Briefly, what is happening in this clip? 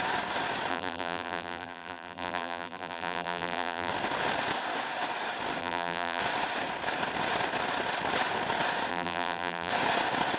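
Motor scooter riding on the road, heard as a steady rush of wind over the microphone mixed with the drone of its engine and tyres.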